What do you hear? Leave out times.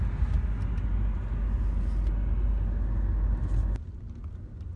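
Low, steady road rumble inside a moving car's cabin.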